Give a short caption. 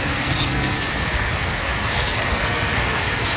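Outdoor dawn ambience: scattered short bird chirps and quick trills over a steady low rumble and hiss, like distant traffic or machinery.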